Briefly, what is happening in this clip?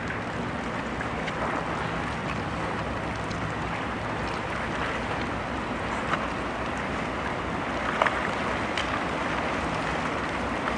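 Great Lakes freighter passing close through icy water: a steady rushing, churning noise that slowly grows louder as the stern comes by.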